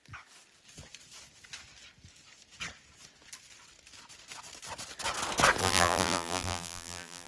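A Norwegian Elkhound running over snow toward the microphone. First a few faint, separate paw thuds, then from a little past halfway a louder, close crunching and rustling as she arrives right at it, loudest about five and a half seconds in.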